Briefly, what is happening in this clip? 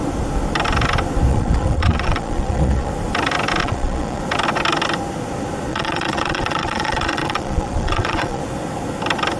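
A small mechanism whirring in about a dozen short, irregular bursts, one of them longer, over a steady low hum.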